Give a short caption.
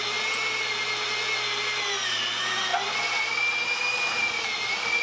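Corded electric drill turning a sharp hole saw through a thick wooden board.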